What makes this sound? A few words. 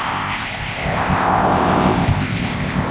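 engine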